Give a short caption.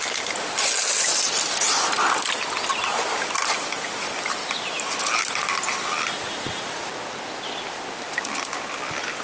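Canoe being paddled: irregular paddle strokes splashing and sloshing in the water.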